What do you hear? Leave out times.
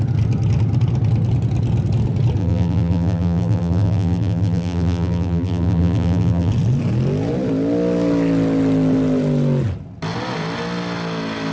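Turbocharged V8 pickup truck revving hard, its pitch swooping up and down through a burnout.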